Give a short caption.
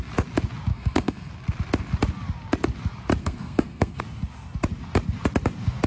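Aerial fireworks display going off.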